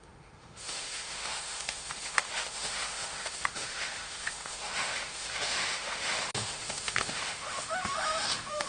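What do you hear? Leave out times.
Gloved hands mixing raw shell-on shrimp with sauces and seasonings in a metal bowl.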